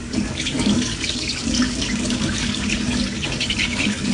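Kitchen tap running steadily into a stainless steel sink, the stream splashing over a gutted Pacific saury as its belly cavity is rinsed clean.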